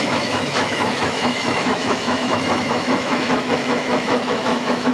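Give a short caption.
Narrow-gauge steam locomotives SKGLB No. 4 and Mh.6 working a train, with fast, steady chuffing exhaust beats.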